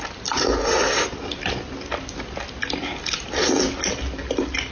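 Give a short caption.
Slurping and chewing of wide flat noodles in a thick sauce.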